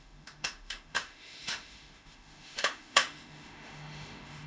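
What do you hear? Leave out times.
Irregular sharp clicks and taps of small plastic and metal parts being handled and fitted as a bicycle's rear LED light is worked on with a small hand tool, over a steady low hum.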